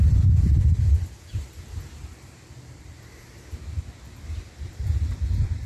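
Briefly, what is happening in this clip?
Outdoor garden ambience.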